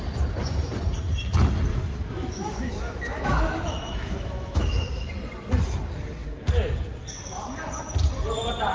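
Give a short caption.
Basketballs bouncing on a hardwood gym floor during play, a steady run of thumps, with short high sneaker squeaks and players' voices echoing in a large hall.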